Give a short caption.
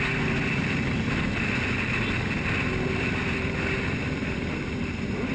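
A pack of motorcycles riding together at speed, many engines running at once.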